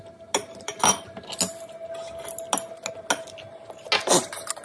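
Chopsticks and a metal spoon clinking and tapping against ceramic bowls and plates: a handful of separate sharp clicks, the loudest about a second in, over a faint steady hum.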